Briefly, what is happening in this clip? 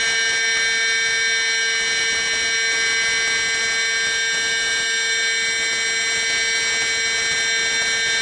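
Steady electric motor hum with a whine, from the air supply feeding an HVLP paint spray gun, over a faint hiss.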